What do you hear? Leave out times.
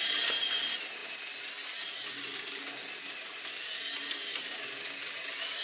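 Small 1:50 gear motor whining as it drives the plastic gears and linkages of a 3D-printed walking spider robot.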